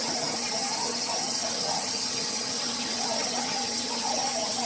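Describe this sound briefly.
Manual toothbrush scrubbing teeth.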